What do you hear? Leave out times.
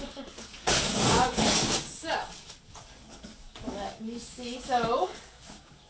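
Packing tape pulled off a cardboard box.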